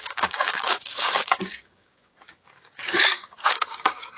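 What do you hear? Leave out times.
Panini Absolute basketball card packs being torn open and their wrappers crinkled, in irregular bursts of ripping and rustling with short pauses.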